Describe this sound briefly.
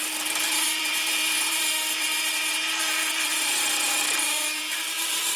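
Dremel rotary tool running steadily, spinning a small metal wheel blank while a triangle file scrapes its edge with a harsh hiss.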